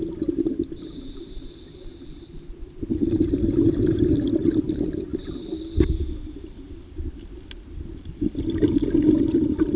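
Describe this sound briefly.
Scuba diver breathing through a regulator underwater: a hiss on each inhale.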